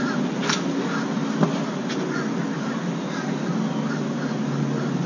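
A steady low mechanical drone, with a couple of sharp clicks about a half and one and a half seconds in.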